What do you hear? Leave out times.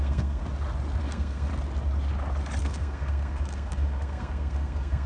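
A steady low rumble throughout.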